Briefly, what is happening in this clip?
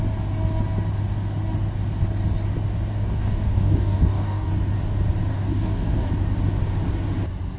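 Caterpillar 140M motor grader's six-cylinder diesel engine running steadily under load while it grades a rocky dirt road.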